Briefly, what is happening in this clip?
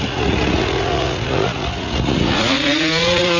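Hard enduro dirt bike engine revving hard and easing off again and again, its pitch climbing and dropping in repeated surges.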